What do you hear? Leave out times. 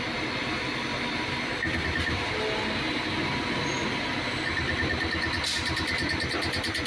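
CNC lathe running with its chuck spinning while a boring bar cuts the chuck jaws, with coolant spraying. A steady machine hum becomes louder.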